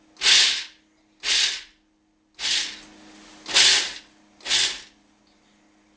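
Food processor pulsed five times in short bursts about a second apart, its blade chopping whole peanuts into crumbs.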